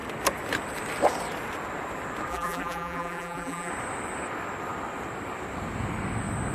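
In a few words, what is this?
ambience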